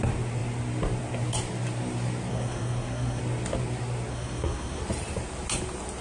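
Sharp plastic clicks as a precision screwdriver pries at the clips and seam of a JBL Flip 5 speaker's plastic housing: a handful of separate clicks, the loudest about five and a half seconds in.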